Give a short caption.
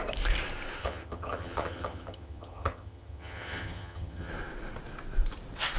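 Pliers clicking and scraping on the steel tiller clamp bolt of a Pride Go-Go folding scooter as it is worked in cross-threaded threads, with a few short metallic squeaks.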